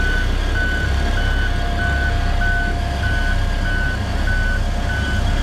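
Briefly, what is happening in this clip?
XCMG XS223JE single-drum roller on the move.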